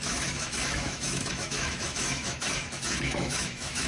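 A raw carrot being grated on the small side of a stainless steel box grater: repeated rasping strokes, about two or three a second.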